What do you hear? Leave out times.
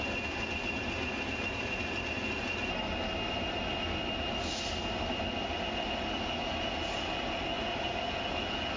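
Class 66, Class 20 and Class 37 diesel locomotives coupled together, standing with engines running.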